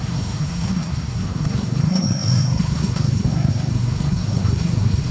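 Steady low rumble of a motor engine running in the background, with a brief high-pitched chirp about one and a half seconds in.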